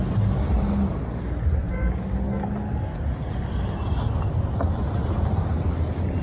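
Low, steady rumble of nearby vehicle engines and road traffic, with a single sharp click about four and a half seconds in.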